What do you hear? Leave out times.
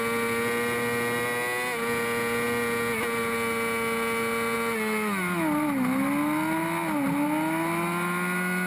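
Honda CBR600RR's inline-four engine running hard at high revs under the rider.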